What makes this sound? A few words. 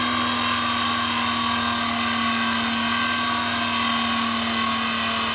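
lathe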